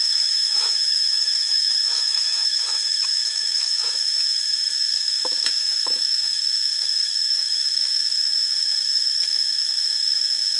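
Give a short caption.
Insect chorus, likely cicadas, giving a steady high-pitched whine without a break.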